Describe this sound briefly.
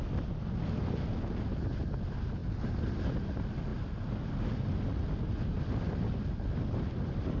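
Wind buffeting the microphone while a car drives, a steady low rumble with road noise underneath.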